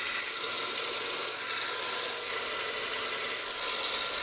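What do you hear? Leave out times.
Vertical milling machine running steadily as a spotting drill spots a six-hole bolt circle into a heat-treated 4140 steel part, with a steady motor and spindle whine over the cutting noise.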